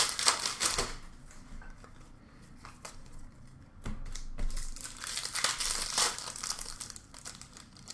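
Foil wrapper of an Upper Deck hockey card pack crinkling and tearing as it is opened by hand, in three bursts: a long one at the start, another in the middle and a short one near the end.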